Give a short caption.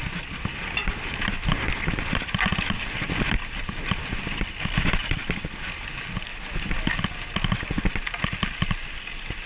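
Drop-bar bicycle clattering over a rough, muddy dirt track: a constant stream of irregular knocks and rattles from the bumpy ground, over a steady low rumble.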